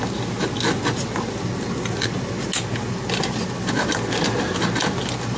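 A small screwdriver scraping and clicking as it turns a small screw into the top mount of an RC truck's shock, with faint irregular clicks and one sharper click about two and a half seconds in.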